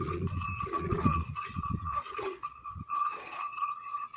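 A cow being milked by hand into a small steel pot, the milk squirting in a quick, rhythmic run of strokes that fades out about three seconds in. A steady high-pitched tone runs in the background.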